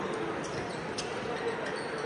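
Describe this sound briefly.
Basketball arena game sound.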